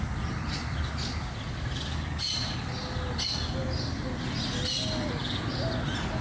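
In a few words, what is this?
bird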